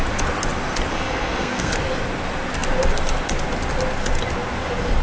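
Computer keyboard keys clicking at an irregular pace as someone types a line of text.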